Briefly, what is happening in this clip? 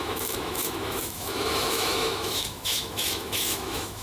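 Gillette Superspeed double-edge safety razor with a new Polsilver Super Iridium blade scraping through stubble and lather in short repeated strokes.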